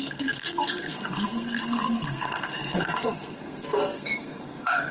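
Red wine being poured into a wine glass, splashing and trickling. Two sharp knocks come near the end, the second ringing briefly.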